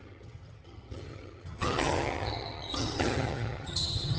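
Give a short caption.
Squash rally.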